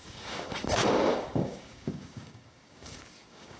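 Golf shot with a stiff-flex hybrid in an indoor simulator: a rising swish of the swing, then a sharp strike of clubface on ball about a second in as the ball is driven into the impact screen. Two softer knocks follow.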